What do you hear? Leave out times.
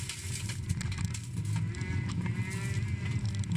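Rally car engine heard from inside the cabin, running hard at high revs, its pitch rising and falling with throttle and gear changes, with many sharp clatters of gravel striking the car's underside.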